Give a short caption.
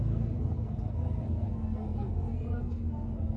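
Volvo B9TL bus's 9-litre straight-six diesel engine and Voith automatic gearbox heard from inside the lower deck, its drone rising and falling in pitch in several surges as the bus accelerates and changes gear.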